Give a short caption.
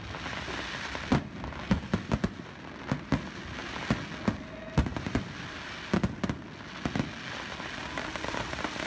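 Aerial fireworks shells bursting in a dense, continuous barrage.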